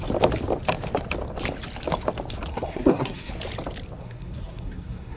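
Water splashing around a landing net dipped beside a kayak, with a quick run of splashes, knocks and clatters that dies away after about four seconds.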